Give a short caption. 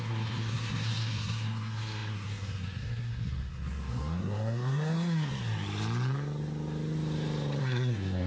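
Straight-piped 5.9 Cummins inline-six turbodiesel in a Dodge Ram pickup revving hard as it spins its tires through loose sand.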